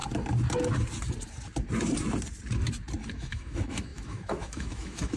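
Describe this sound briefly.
Irregular clicks, knocks and rattles of hands working on the gear-change cables and plastic trim under a van's dashboard.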